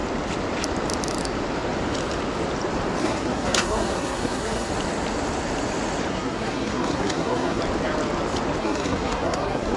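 River current running steadily over a shallow gravel riffle, with one sharp click about three and a half seconds in.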